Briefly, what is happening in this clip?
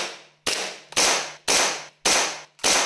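Kimber Warrior 08 gas blowback airsoft pistol, a clone of the Tokyo Marui Hi-Capa, firing a magazine of BBs shot by shot.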